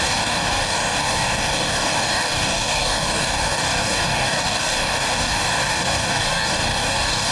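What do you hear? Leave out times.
Racing kart engine running at speed during hot laps on a dirt track, with wind noise on the helmet-camera microphone.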